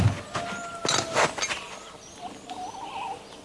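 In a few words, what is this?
car door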